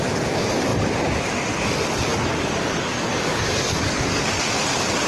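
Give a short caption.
Surf rushing on a sandy beach, mixed with wind buffeting the microphone.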